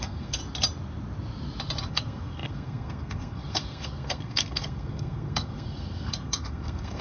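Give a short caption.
Lug nuts being threaded by hand onto a steel wheel's studs: scattered light metallic clicks and jingles of the nuts.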